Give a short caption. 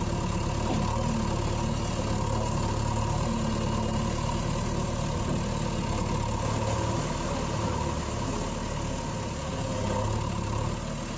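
An engine running steadily, its level swelling and easing, with a few brief knocks.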